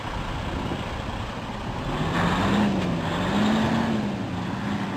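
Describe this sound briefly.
Diesel engine of a Freightliner Cascadia semi tractor running low and steady.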